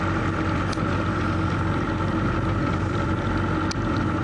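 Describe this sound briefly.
Small motorboat's engine running steadily as the boat cruises, an even, unchanging hum.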